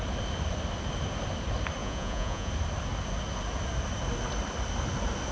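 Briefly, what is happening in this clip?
Steady outdoor background noise: a low rumble with an even hiss over it and a faint, steady high-pitched whine.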